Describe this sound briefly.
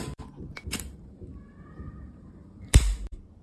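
Metal clicks and clacks from an oversized flip-top lighter being lit and its lid snapped shut.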